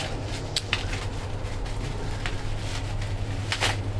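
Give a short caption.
Cardboard packaging being handled and opened: scattered rustles and sharp knocks and taps, over a steady low hum.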